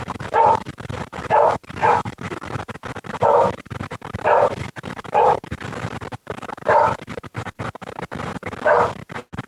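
A dog barking in short single barks, about eight at uneven intervals, fainter than the talk around it.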